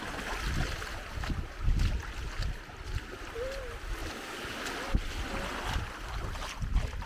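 Wind gusting on the microphone as uneven low rumbles over a steady wash of sea waves, with one sharp knock about five seconds in.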